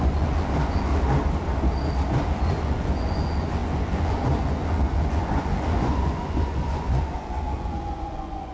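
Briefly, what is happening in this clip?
Electric commuter trains pulling out of a station: a Hokuso Railway 9200-series train and a Keikyu 1500-series train.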